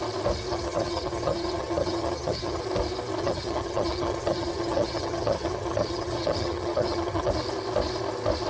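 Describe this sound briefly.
Nespresso Lattissima Pro coffee machine running.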